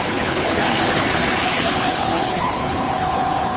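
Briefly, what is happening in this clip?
Steady hiss of a car driving on a wet road, with a few faint held tones coming and going over it.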